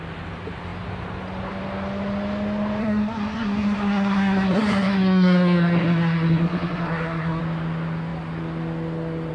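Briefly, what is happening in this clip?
A Boeing 737 freighter's jet engines roaring through its landing roll.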